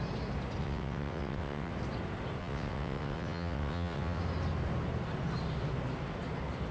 Liuqiu Township, Taiwan - Near the harbor
Near the harbor, In the square in front of the temple, Cruises and Yachts, Whistle sound
Zoom H2n MS +XY
Pingtung County, Taiwan, 1 November, 09:03